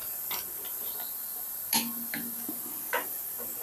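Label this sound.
torque wrench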